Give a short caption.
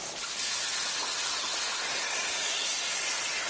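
CNC cutting torch cutting through steel plate.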